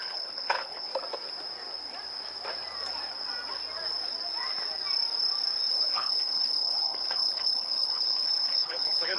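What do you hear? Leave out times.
Night insect chorus: one insect sings a continuous high-pitched trill while another chirps in rapid, even pulses that come and go.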